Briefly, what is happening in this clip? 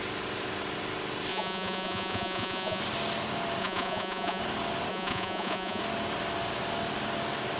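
Steady hum of running machinery, holding several tones.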